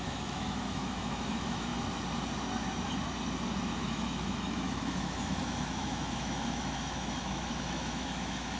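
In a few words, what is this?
diesel engine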